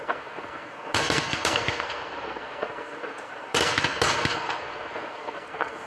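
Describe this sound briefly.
Daytime aerial fireworks shells bursting.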